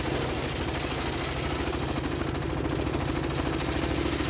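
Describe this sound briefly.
Homemade engine-driven circular sawmill ripping a log of very hard wood lengthwise: the engine runs steadily under load while the blade cuts through with a continuous loud, rasping noise.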